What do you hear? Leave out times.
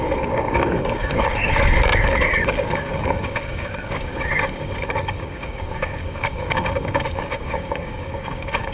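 Wind noise on a GoPro hanging from a kite line, with a wavering high hum that fades in and out.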